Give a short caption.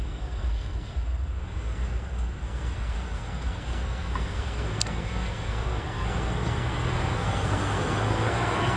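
Steady road traffic heard from a moving bicycle, with a heavy low wind rumble on the microphone and scattered light ticks.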